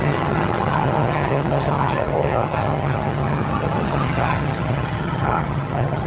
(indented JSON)
{
  "title": "Ln., Zhongzheng Rd., Zhonghe Dist. - Walking in the market",
  "date": "2012-02-14 16:39:00",
  "description": "Walking in the market\nSony Hi-MD MZ-RH1+Sony ECM-MS907",
  "latitude": "25.00",
  "longitude": "121.49",
  "altitude": "16",
  "timezone": "Asia/Taipei"
}